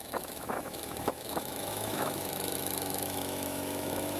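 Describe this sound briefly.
Dirt bike engine running steadily as the bike rides a rough dirt trail, its pitch rising and falling with the throttle, with knocks and rattles from the bumps throughout.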